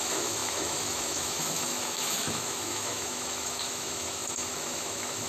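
Chakli spirals deep-frying in hot oil in a pan: a steady sizzle with a few small pops and crackles.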